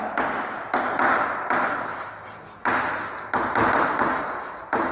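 Chalk tapping against a blackboard while words are written: about a dozen sharp taps at irregular intervals, each trailing off in a short echo.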